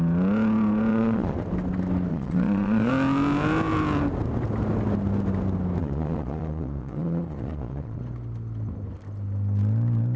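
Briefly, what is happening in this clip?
Car engine, heard from inside the car, revving up and falling back over and over as the driver accelerates and lifts between cones on a dirt rally-cross run.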